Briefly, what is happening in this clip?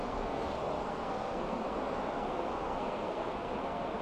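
Pacific surf on a sandy beach as a steady, continuous wash, with wind buffeting the microphone.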